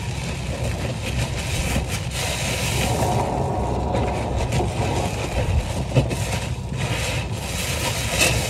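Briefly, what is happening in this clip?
Soaked bath sponge squeezed and worked by rubber-gloved hands in a pan of thick Lestoil suds: wet squishing with the crackle of foam, swelling with each of a few squeezes.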